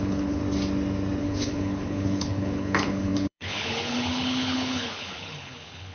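Electric mixer grinder running steadily, puréeing fresh tomato in its small steel jar. After a brief cut it runs again, then slows and fades near the end.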